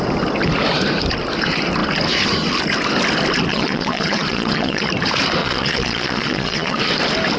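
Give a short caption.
Sea water sloshing and lapping around a camera bobbing at the surface, with many small splashes and gurgles close to the microphone.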